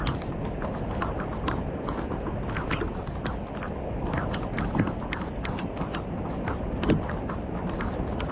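Thunderstorm rain falling steadily over a low rumbling background, with many large drops ticking and knocking irregularly on a hard surface close by. Near the end, thunder begins to rumble up louder.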